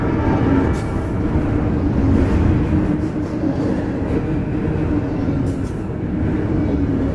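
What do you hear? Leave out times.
Double-stack intermodal well cars rolling past close by: a steady noise of steel wheels on rail, with scattered clicks and clanks from the wheels and couplings.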